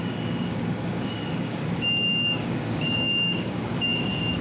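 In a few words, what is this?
tram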